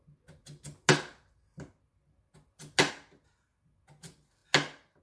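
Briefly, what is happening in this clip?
Knife slicing an English cucumber on a cutting board.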